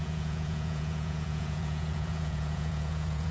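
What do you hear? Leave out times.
1984 Deutz six-cylinder air-cooled diesel engine, in a portable air compressor, running steadily at idle.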